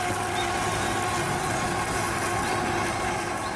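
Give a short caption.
Portable gas stove burner hissing steadily under a stainless steel kettle of heating water.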